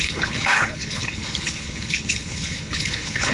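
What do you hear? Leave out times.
Crackling and rustling of mangrove twigs and leaves with squelching steps in the mud, over a steady low rumble.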